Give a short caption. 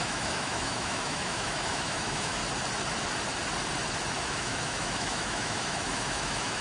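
Steady rain falling on tropical foliage at night, an even hiss that holds without a break.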